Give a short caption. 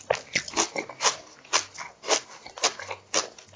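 Close-miked chewing of a mouthful of cockle bibimbap: a quick, irregular run of small wet mouth clicks.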